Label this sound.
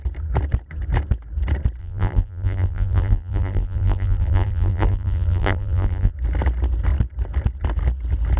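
racing wheelchair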